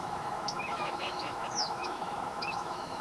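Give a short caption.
Many small birds chirping and calling, short quick rising and falling notes scattered throughout, over a steady background noise.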